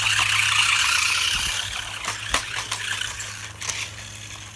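Small electric motor of a toy radio-controlled car whirring as it drives over grass, fading after about two seconds, followed by a few scattered clicks and knocks.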